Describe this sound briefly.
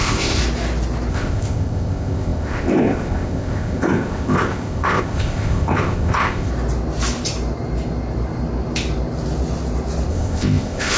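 Deco mesh being cut with scissors and handled on a cutting mat: scattered snips and clicks, with a few longer rustles.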